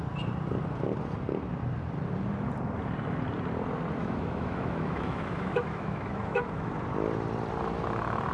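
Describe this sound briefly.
Street traffic heard from a moving motor scooter: its engine running under a steady rumble of road and wind noise.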